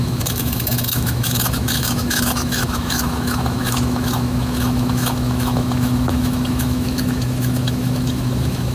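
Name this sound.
opossum chewing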